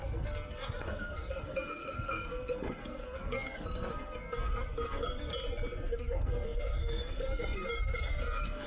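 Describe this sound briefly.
Several cowbells ringing irregularly and without pause, as from cattle grazing on an alpine pasture.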